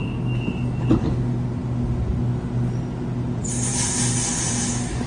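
Double-deck electric passenger train moving slowly along a sharply curved platform, with a steady low electrical hum and a single knock about a second in. About three and a half seconds in, a loud, high hissing screech from the wheels on the curve starts and lasts about a second and a half.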